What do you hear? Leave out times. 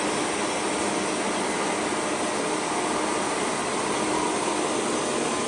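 ICE 3 high-speed electric train close by, its cooling fans and electrical equipment whirring steadily with a faint hum.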